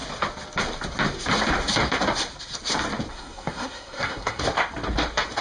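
Sheep milling in a crowded wooden barn pen: an irregular clatter of hooves and bodies knocking against boards and each other.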